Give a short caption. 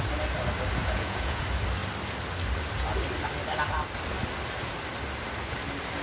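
Steady rain falling, with scattered drips from a roof edge.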